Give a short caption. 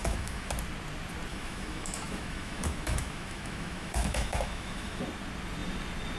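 Typing on a computer keyboard: short runs of key clicks with pauses between them.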